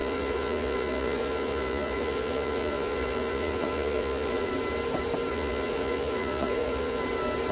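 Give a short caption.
John Deere 8320R tractor's six-cylinder diesel engine running steadily under load while pulling a disk harrow through dry soil, with a steady whine over the engine noise.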